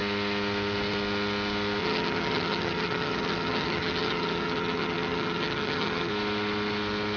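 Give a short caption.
Rans S-12 Airaile ultralight's engine and propeller at takeoff power, a loud, steady drone that holds nearly one pitch through the takeoff roll and lift-off, heard from inside the open cockpit.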